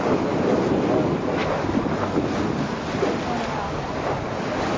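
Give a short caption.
Wind buffeting the microphone over the rush and slap of water along the hull of a sailing yacht under way in a choppy sea.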